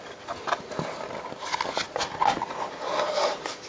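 Handling noise from the plastic housing of a Svarog C601G laser level: small clicks and rubs as its battery compartment cover is worked open, with one sharper click about two seconds in.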